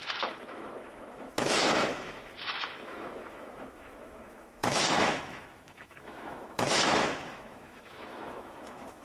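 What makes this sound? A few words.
rifle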